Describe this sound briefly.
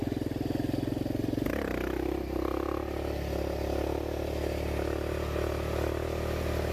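Engine of a small off-road vehicle being ridden, running steadily.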